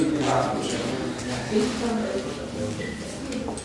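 Low, indistinct voices talking in a room.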